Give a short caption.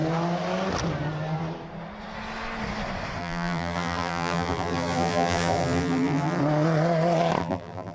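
Škoda Fabia R5 rally car's turbocharged four-cylinder engine driven flat out along a sprint stage, its pitch repeatedly climbing and dropping through gear changes and braking.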